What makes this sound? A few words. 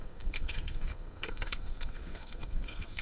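heat shield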